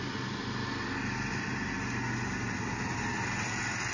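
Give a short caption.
An ATV engine and the towed Swisher pull-behind mower's Briggs & Stratton 10.5 hp single-cylinder engine running together while mowing tall grass.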